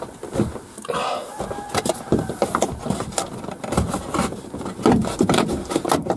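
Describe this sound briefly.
Plastic interior trim of a 10-series Toyota Alphard's sliding door being pried and tugged by hand: a run of irregular clicks, knocks and rustling as the panel and its clips are worked at without coming free.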